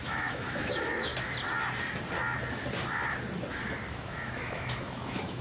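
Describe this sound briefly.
Crows cawing outdoors.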